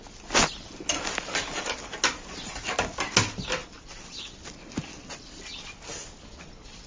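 Dogs moving about on wooden deck boards: scattered quiet clicks and scuffs of paws and claws on the wood, mixed with handling and mouthing sounds, the sharpest click about half a second in.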